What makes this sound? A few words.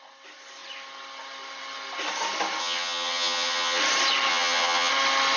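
nail gun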